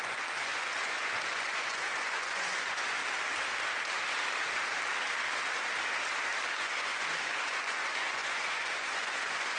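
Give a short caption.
Concert hall audience applauding, a dense, even clapping that holds steady.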